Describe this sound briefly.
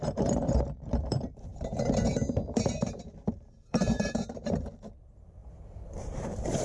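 Brass valves and fittings and copper pipe clinking and knocking against each other as they are handled in a plastic tote.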